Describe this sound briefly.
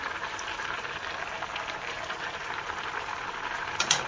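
Thick brown stew gravy bubbling and sizzling steadily in a metal saucepan as it reduces and thickens.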